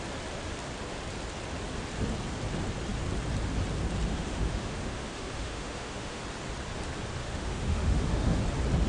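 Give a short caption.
Steady medium-intensity rain with distant thunder rolling low in the background several times.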